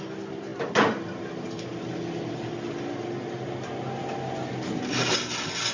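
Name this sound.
mallet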